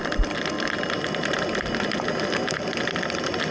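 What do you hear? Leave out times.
Underwater ambient sound picked up by a submerged camera: a steady, dense crackling hiss with a few faint steady tones, and a few soft low thumps.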